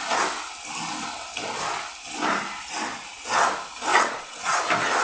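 Spatula stirring coarse urad flour roasting in ghee in a non-stick pan, with a steady sizzle and scraping strokes about twice a second. The sizzle comes from a spoonful of milk just added, cooking off so the mixture turns grainy.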